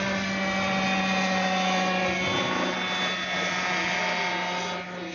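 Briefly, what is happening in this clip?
Quarter-scale Vario Bell 47G model helicopter with a Zenoah 26 two-stroke petrol engine flying overhead: a steady engine buzz and rotor sound whose pitch rises and falls several times as it passes and manoeuvres.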